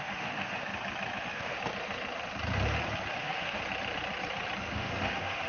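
Mahindra Bolero SUV's engine running at low revs as it crawls over rocks, swelling briefly into a louder pull about two seconds in and again a couple of seconds later.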